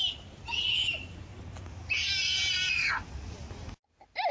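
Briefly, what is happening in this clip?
A voice giving a few short high-pitched squeals and a longer wavering one. After a sudden cut, it laughs in a rapid run of giggles that speed up and fade.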